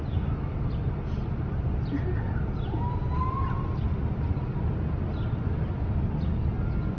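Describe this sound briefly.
City street traffic noise, a steady low rumble.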